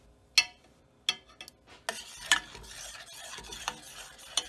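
Metal spoon stirring melted chocolate and butter in a stainless steel saucepan, clicking sharply against the pan about seven times at irregular spacing, with a scraping rasp from about halfway in.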